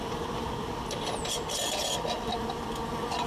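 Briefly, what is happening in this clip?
Honeybees buzzing steadily around the hive.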